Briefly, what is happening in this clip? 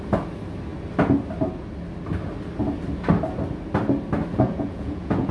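Indesit IDC8T3 condenser tumble dryer running: a steady hum from the motor and fan, with irregular knocks and clunks as the load tumbles in the drum.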